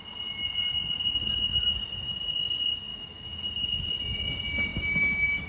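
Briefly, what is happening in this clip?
Passenger multiple-unit train's wheels squealing in several steady high tones as it comes round curved track, over the low rumble of the train.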